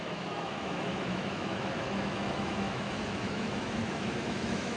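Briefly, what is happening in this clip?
W7 series Shinkansen trainset pulling out and accelerating alongside the platform: a steady rush of wheel and running noise, with a traction-motor whine rising in pitch as it gathers speed.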